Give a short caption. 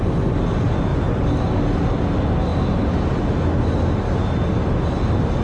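Loud, steady engine-room machinery noise from a container ship's 62,000-horsepower slow-speed two-stroke diesel main engine running, together with the surrounding auxiliary machinery. It is a dense, even din with no breaks and no change in level.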